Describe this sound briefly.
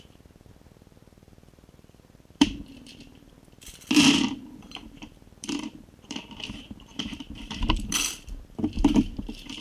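Loose rifle cartridges clinking and rattling on a plywood magazine speed loader as gloved hands spread them and work them into an AK magazine, with scraping and sharp knocks.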